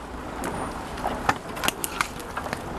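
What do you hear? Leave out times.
Street-market stall ambience: a steady background hubbub broken by irregular sharp clicks and knocks of utensils and hard objects.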